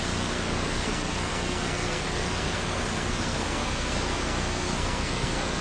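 Steady hiss of a broadcast audio line, even and unchanging, between spoken transmissions.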